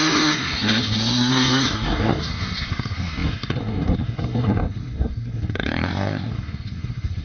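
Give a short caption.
Two-stroke motocross bikes, among them a Husqvarna 250, revving hard over rough ground, their pitch rising and falling as they accelerate and ease off.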